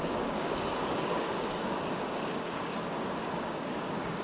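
Small waves lapping against shoreline rocks: a steady wash of water noise.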